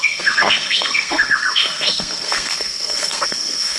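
Forest birds chirping with short whistled and falling notes, busiest in the first two seconds, over a steady high-pitched insect drone. Soft footsteps and brushing through undergrowth add scattered light clicks.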